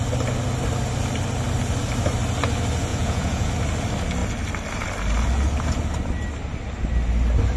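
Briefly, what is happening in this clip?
Komatsu D155A crawler bulldozer's diesel engine running under load, its low note swelling and easing as it works.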